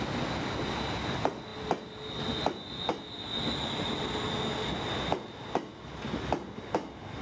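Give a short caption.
ScotRail class 380 Desiro electric multiple unit running past over pointwork, its wheels giving pairs of sharp clacks as each bogie crosses the rail joints.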